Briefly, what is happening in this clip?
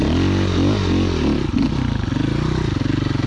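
Husqvarna FE 501's single-cylinder four-stroke engine on a trail ride, its pitch rising and falling as the throttle is worked.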